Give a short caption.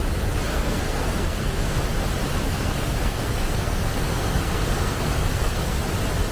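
A large, powerful waterfall pouring into a rock gorge: a loud, steady rush of falling water with a deep rumble underneath.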